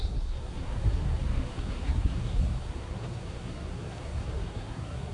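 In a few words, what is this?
microphone rumble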